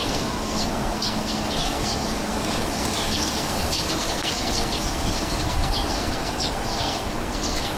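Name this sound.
train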